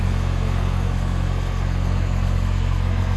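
Steady low hum of background machinery, holding one level without changing.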